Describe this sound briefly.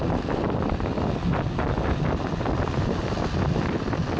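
Steady road noise of a moving vehicle, with wind buffeting the microphone in short irregular crackles.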